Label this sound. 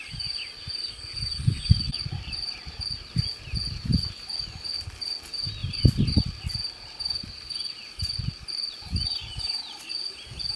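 cricket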